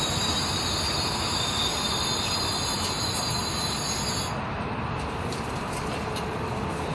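Steady mechanical running noise as new gear oil is pumped through a hose into a truck transmission's fill port, with a high hiss that cuts off suddenly about four and a half seconds in, followed by a few faint ticks.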